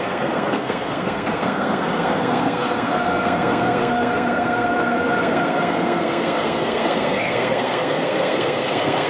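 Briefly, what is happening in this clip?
Freight wagons rolling steadily past at speed, wheels clattering over rail joints, with some drawn-out wheel squeal.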